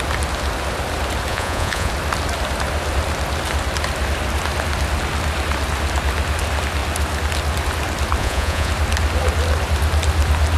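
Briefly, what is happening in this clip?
Steady rain falling, with scattered sharp drop clicks.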